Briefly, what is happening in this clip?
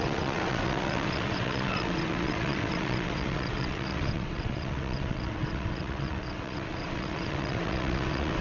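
A fire engine's motor running steadily, with a constant low hum, as it pumps water to the hose line.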